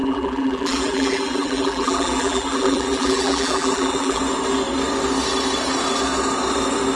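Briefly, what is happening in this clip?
Electric diamond-wheel grinder running steadily while a steel lathe threading tool bit is ground against the wheel, a hissing grind in two long passes.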